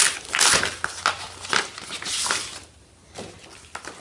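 Paper envelope rustling and crinkling as it is handled and opened, in a run of short crinkles over the first two and a half seconds.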